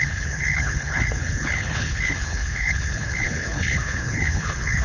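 Dexter cow grazing at close range, tearing and chewing weeds and grass in short irregular crunches. Under it, a steady high chirp repeats a little under twice a second.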